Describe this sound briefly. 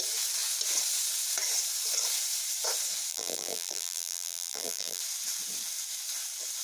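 Chopped okra sizzling in a kadhai while a metal spoon stirs it, with irregular scrapes of the spoon against the pan over a steady hiss.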